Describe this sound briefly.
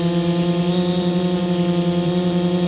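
Multirotor drone's electric motors and propellers whirring steadily in flight, picked up close by the camera mounted on the drone: a strong hum with a fast, even pulsing.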